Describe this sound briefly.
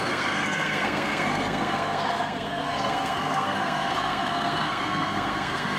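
Radio-controlled scale model trucks running, with a steady truck-engine sound.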